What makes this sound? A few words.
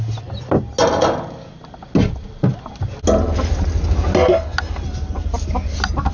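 pouring water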